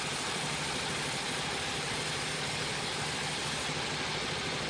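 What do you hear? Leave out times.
A 42-inch sawmill bandsaw running and sawing through teak wood: a loud, steady, unbroken machine noise with a hiss of the blade in the cut.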